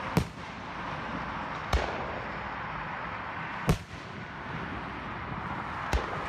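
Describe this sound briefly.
Aerial firework shells bursting.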